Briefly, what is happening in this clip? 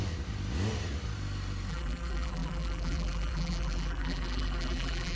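A 2014 BMW HP4's inline-four engine is cold-started.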